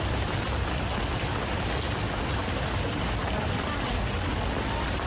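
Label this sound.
rain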